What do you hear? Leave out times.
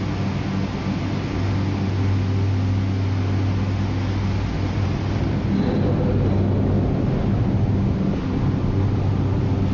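Steady low hum of the Eiger Express tricable gondola station's machinery.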